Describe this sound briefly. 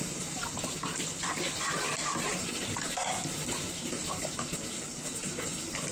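A spoon stirring spinach and spice paste in a steel pot, with scattered light scrapes and taps of the spoon against the metal.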